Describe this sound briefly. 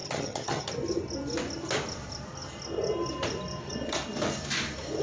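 White Baghdadi pigeons cooing in low, repeated calls, mixed with many short sharp clicks and knocks from their movement in the wire cage.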